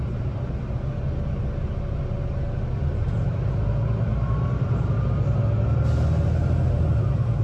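Volvo B9TL double-decker bus's nine-litre six-cylinder diesel engine running, heard from inside the passenger cabin as a steady low drone. It grows a little louder past the halfway point, with a faint rising whine now and then.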